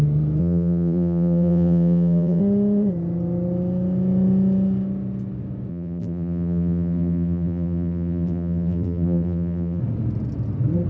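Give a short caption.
Car engine heard from inside the cabin under hard track driving.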